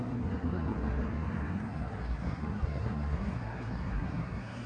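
Street traffic noise: a steady rush of passing vehicles, with an engine's hum that drops slightly in pitch about two seconds in.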